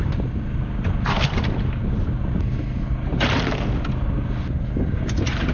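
Fishing boat's engine running steadily, a low even hum, with three short rushing noises over it.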